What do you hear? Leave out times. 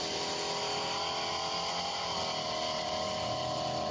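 Chevrolet C10 pickup's engine revving hard on a drag strip.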